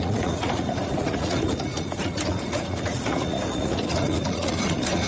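Automatic face-mask production line running, its moving parts giving a steady mechanical clatter of rapid, irregular clicks over a constant hum.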